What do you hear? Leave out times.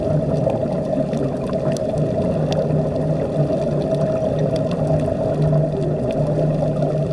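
Steady low machine hum carried through the water in an underwater recording, over a constant wash of water noise and bubbling.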